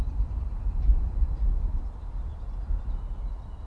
Old Sarum Airfield, Salisbury, UK - 033 Old Sarum Airfield
February 2017